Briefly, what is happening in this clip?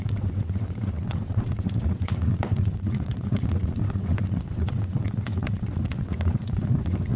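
Wood fire burning in a fireplace: scattered sharp crackles and pops over a steady low rumble of flame.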